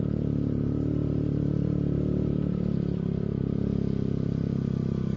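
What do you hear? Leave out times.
Motorcycle engine running steadily as the bike rides along a rough dirt road.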